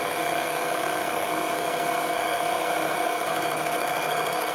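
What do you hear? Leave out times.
Sidewinder CNC lathe turning a long round workpiece, its spindle drive running with a steady whine while a RicoCNC cutter takes a continuous cut.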